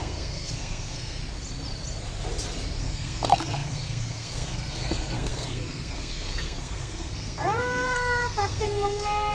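Two drawn-out animal calls near the end, each under a second, the second a little lower in pitch, over faint high insect chirping and a steady low hum. A short sharp chirp-like sound comes about three and a half seconds in.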